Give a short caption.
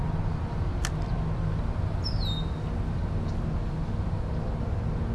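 Steady rumble of passing road traffic.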